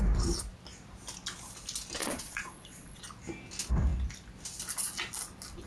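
Close-up sounds of a person eating cooked crab by hand: irregular chewing, lip smacks and soft wet clicks as she bites and sucks meat from the crab. Two brief dull thumps stand out, about a third of half a second in and again about three and a half seconds in.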